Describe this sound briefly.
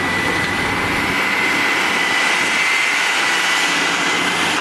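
Hitachi hydraulic excavators and diesel dump trucks working.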